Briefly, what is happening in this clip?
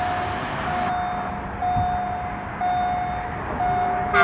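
Railway level crossing warning signal ringing, a single pitched tone repeating at an even pace, sounding because a train is approaching.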